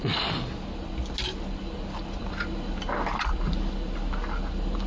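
Handling noise from a circuit board being picked up and turned over: a brief scrape near the start, then scattered light clicks and taps, with the loudest sharp knock about three and a half seconds in, likely as the board is set down.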